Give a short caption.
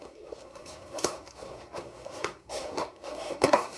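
A small taped cardboard package being opened by hand with scissors: irregular snips, scrapes and crinkles of tape and cardboard.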